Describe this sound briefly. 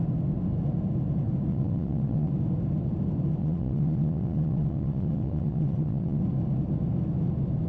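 Steady drone inside the cabin of a Boeing 747-8 in its climb: the GEnx engines and the airflow over the fuselage make an even, unbroken low rumble.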